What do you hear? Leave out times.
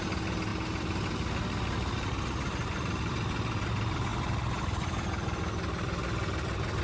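New Holland tractor's diesel engine running steadily, heard from the driver's seat.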